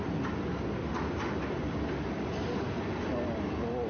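Busy railway station ambience under the train shed: a steady, loud rumble of trains standing at the platforms, with background voices and occasional clicks.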